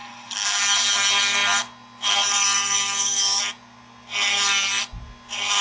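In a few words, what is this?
rotary tool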